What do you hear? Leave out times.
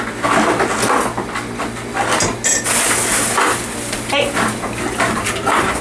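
Dishes and cutlery clinking and knocking at a kitchen counter in scattered sharp clicks.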